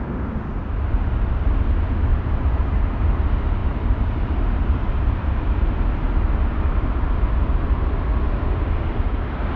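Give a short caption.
Airbus A350-900's Rolls-Royce Trent XWB turbofans running at low taxi thrust: a steady rumble and hiss.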